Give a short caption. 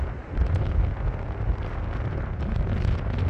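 Wind buffeting the microphone in uneven gusts, over the steady rush of a large waterfall.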